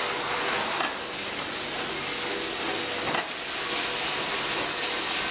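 Semi-automatic crimping machine for 3-pin plug inserts running with a steady hum over a noisy mechanical background, with a sharp click three times, a little over two seconds apart.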